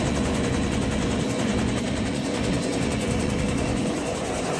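Helicopter in flight heard from inside its open-doored cabin: a loud, steady turbine and rotor drone with a fast, even rotor beat, mixed with rushing air.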